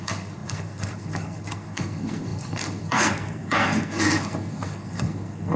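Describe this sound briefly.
A chef's knife chopping cooked mutton on a plastic chopping board: about a dozen sharp, irregularly spaced knocks of the blade on the board, with fainter taps between.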